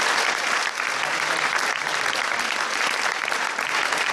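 Theatre audience applauding at the end of a play: many hands clapping in a dense, steady patter.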